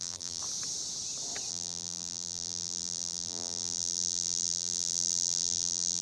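A steady, high-pitched chorus of insects, unbroken throughout, with a few faint clicks near the start.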